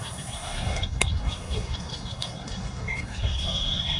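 Crickets chirping in a steady rhythm, about four high chirps a second, with wind rumbling on the microphone. A single sharp click comes about a second in, and a short high trill sounds near the end.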